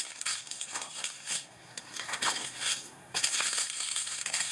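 Strips of small plastic zip bags of diamond painting drills crinkling as they are handled and shifted, dropping off briefly twice around the middle and picking up again.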